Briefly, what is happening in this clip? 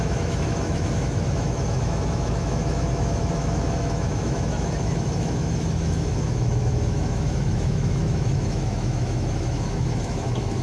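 MAZ-203 city bus driving, heard from inside the passenger cabin: steady engine and road rumble with a thin high whine throughout.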